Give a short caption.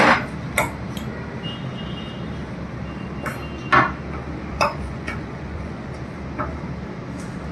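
Metal spoon clinking and scraping against a small stainless steel bowl while stirring milk powder into crushed Oreo cookies, in scattered clusters of sharp clinks with quiet stretches between.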